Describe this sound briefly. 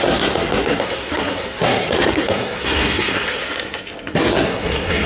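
Many aerial fireworks going off overhead at once: a dense, unbroken barrage of bangs and crackling.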